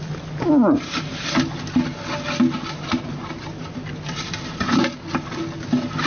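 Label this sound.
moose call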